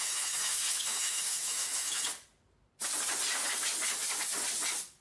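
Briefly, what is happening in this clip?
Compressed-air blow gun blasting air over a removed scooter wheel and tyre to blow it clean.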